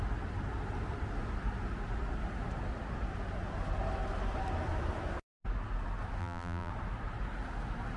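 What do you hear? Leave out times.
Steady road traffic noise from cars on the overpass road and the multi-lane highway below, a low rumble.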